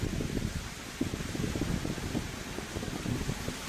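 Uneven low background rumble picked up by an open microphone on a video call, with no one speaking.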